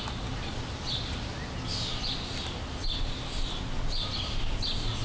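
Small birds chirping outdoors: short high chirps repeating about twice a second over a low background rumble that grows louder near the end.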